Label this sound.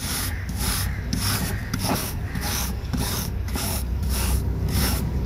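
wire brush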